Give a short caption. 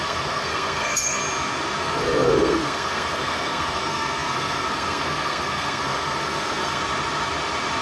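Rothenberger Superfire 2 hand torch burning MAP gas (a propane, propene and dimethyl ether mix) with a steady hiss as it heats a steel bolt toward red heat.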